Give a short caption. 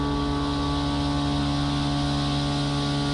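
CNC milling machine running steadily while a chamfer mill cuts Monel K500.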